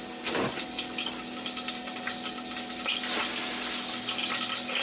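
Butter melting and sizzling in a small saucepan, with scattered small crackles over a steady low hum.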